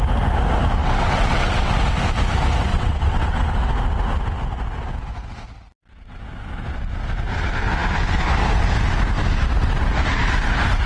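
Strong wind rushing over the microphone under a severe thunderstorm: a steady, noisy roar with heavy low rumble, which the chaser believes is a roar from the storm. About five and a half seconds in it fades away to silence and swells back up a second later.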